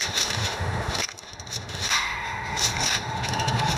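Small metallic clicks and ticks as the brass fitting of a new propane pigtail hose is threaded by hand into its adapter. About halfway through, a ringing tone of several pitches starts and holds for about two seconds.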